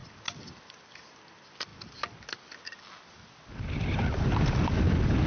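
A few sharp clicks in a near-quiet stretch, then about three and a half seconds in, wind buffeting the microphone with a loud low rumble.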